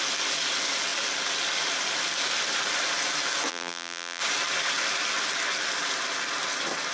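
Steady sizzling hiss of chicken and broccoli bubbling in a hot wok as the cornstarch-thickened sauce cooks down.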